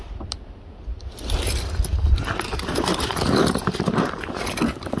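Footsteps crunching through fresh snow, starting about a second in, after two small clicks.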